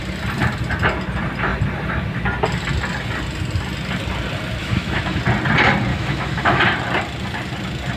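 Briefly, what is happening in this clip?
Kobelco long-reach excavator's diesel engine running steadily as the machine works.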